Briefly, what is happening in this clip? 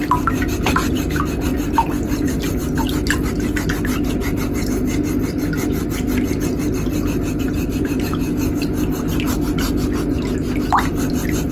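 Stainless steel foot file scraping steadily back and forth over the dry, flaky skin of a heel, over a steady low hum.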